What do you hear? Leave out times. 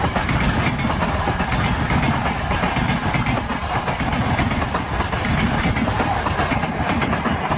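Passing train's wheels knocking on the rails: a steady, even noise full of rapid clicks.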